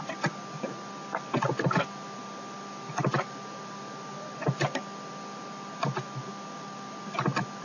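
Computer mouse and keyboard clicks, in short groups of two or three every second or so, over a faint steady electrical hum.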